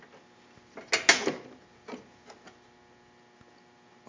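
Pliers clicking and scraping against the metal and plastic of a lawn mower's recoil pull-start while pulling out a loose piece that fell into it: a quick cluster of sharp clicks about a second in, a few light ticks, and another clatter at the end.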